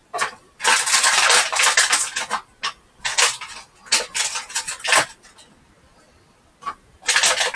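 Kitchen knife dicing sliced ham on a chopping board: runs of quick chopping knocks, three bursts with short pauses between.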